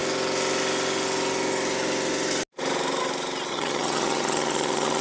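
Generator engine running steadily, a constant drone with an even stack of tones. The sound drops out for a split second just under three seconds in, then carries on unchanged.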